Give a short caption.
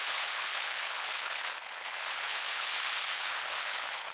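Router spindle on an MPCNC machine running a two-flute up-cut endmill through thin steel sheet: a steady hiss with thin high whining tones.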